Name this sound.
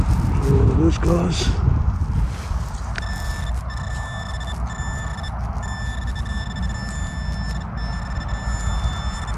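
pinpointer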